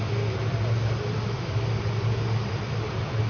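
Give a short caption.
Aircraft machinery running steadily: a constant low hum with a broad hiss above it.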